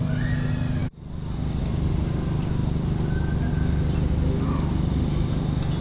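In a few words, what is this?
engine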